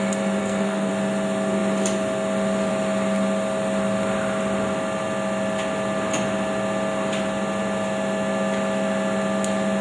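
Extrusion blow molding machine running at a steady hum, its motor and pump holding a few constant low tones, with a few faint clicks scattered through.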